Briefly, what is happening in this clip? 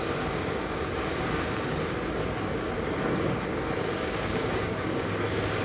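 Handheld gas blowtorch burning with a steady hiss as it heats a steel bolt.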